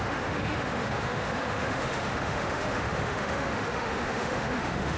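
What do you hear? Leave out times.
Steady engine noise from the heavy haulage equipment moving the steel bridge span, with indistinct voices in the background.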